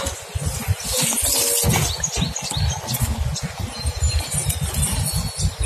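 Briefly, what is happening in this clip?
Banana leaf crinkling and rustling as hands fold it around a chicken and tie the parcel with fibre strips, with wind rumbling on the microphone.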